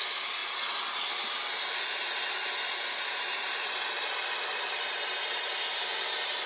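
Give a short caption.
Handheld gas torch burning with a steady hiss as its flame is played along a muzzleloader barrel to heat it for plum-brown browning.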